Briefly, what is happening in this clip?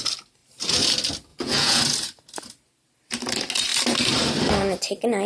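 Handling noise: several bursts of rubbing, rustling and knocking as the camera is moved about and a knife is fetched.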